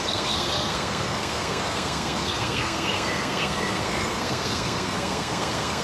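Steady outdoor background hiss with a few faint, short bird chirps.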